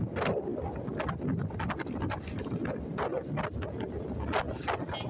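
Wind buffeting the microphone of a moving motorcycle, with engine and road noise underneath, in irregular gusts.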